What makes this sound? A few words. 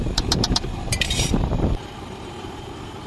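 street ambience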